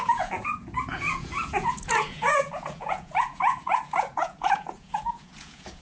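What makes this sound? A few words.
puppy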